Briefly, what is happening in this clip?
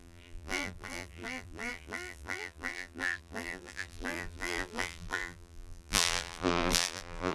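A duck quacking in a quick run of about a dozen quacks.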